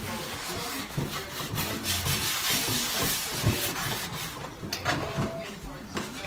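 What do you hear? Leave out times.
Hand rubbing in repeated strokes over the bare wooden inside of a drawer, faint and scratchy.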